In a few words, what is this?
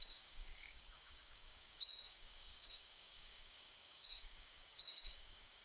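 bird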